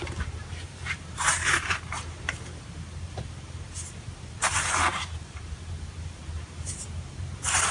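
Crushed glass frit spooned into a metal bowl on a scale: three short, gritty pours about three seconds apart, with small spoon clicks between them over a low steady hum.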